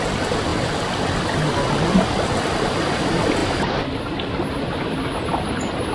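Shallow rocky stream rushing steadily over stones, with one brief low thump a little under two seconds in.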